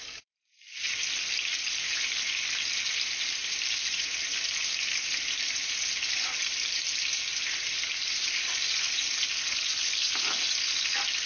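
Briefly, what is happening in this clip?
Ground-beef mini seekh kebabs sizzling steadily in a frying pan, a dense frying hiss with a few small pops.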